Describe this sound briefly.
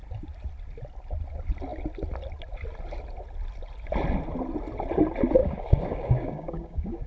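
Lake water sloshing and gurgling around a camera held at the surface and dipped under water, over a steady low rumble.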